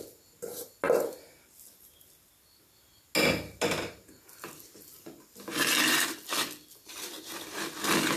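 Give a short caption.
A spatula scraping and knocking against the inside of an aluminium pot as thick cooked pickle is scooped out, in irregular bursts of strokes with short pauses between.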